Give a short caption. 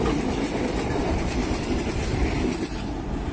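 Passenger train passing close by: a diesel locomotive's engine hum grows louder as it approaches.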